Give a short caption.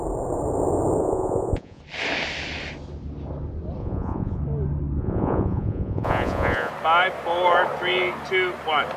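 Model rocket motor igniting and lifting the rocket off the launch rod.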